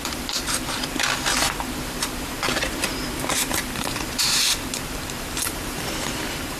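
Foil booster-pack wrapper being torn and crinkled, then trading cards sliding and flicking against each other in the hands. Scattered short rustles and clicks, with a longer rustle about four seconds in.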